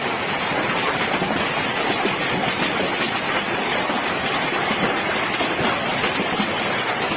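Hailstorm with heavy rain: hailstones and rain pelting down in a loud, steady, dense clatter.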